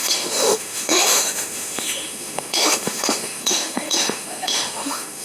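Metal spatula stirring and tapping in a metal wok: a string of sharp clinks at uneven intervals, about one a second, with light scraping between them.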